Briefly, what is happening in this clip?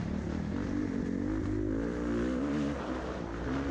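Kawasaki four-stroke single-cylinder dirt bike engine at race pace, revving up and dropping back again and again as the rider accelerates, shifts and rolls off between corners.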